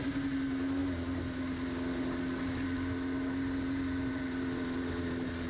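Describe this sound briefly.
Sport motorcycle riding at road speed, with heavy wind noise on the microphone over the engine.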